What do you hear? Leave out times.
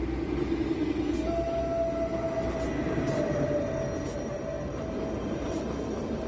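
Kalka–Shimla narrow-gauge train coming out of a tunnel and passing close by.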